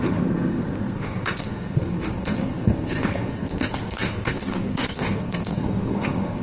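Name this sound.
slime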